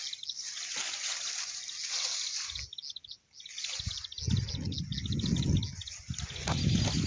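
Outdoor field ambience with a rapid, high, even chirping throughout. From a little past halfway, loud low muffled rumbling sits right on the microphone, the loudest part of the sound.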